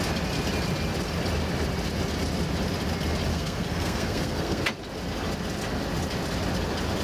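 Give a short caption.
Steady loud drone of a CFR 060-DA (LDE2100) diesel-electric locomotive's Sulzer diesel engine and running gear, heard from inside the cab.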